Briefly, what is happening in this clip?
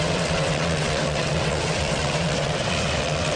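Sikorsky UH-60 Black Hawk helicopter flying past, its rotors and twin turboshaft engines running loud and steady.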